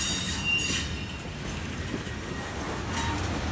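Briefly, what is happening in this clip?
Norfolk Southern freight train's covered hopper cars rolling past close by: a steady low rumble of wheels on rail, broken by short high-pitched wheel squeals and occasional clanks.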